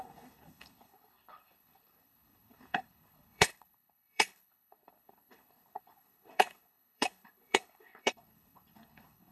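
A cleaver chopping on a wooden chopping board: about seven sharp, separate strikes at an uneven pace, starting about two and a half seconds in.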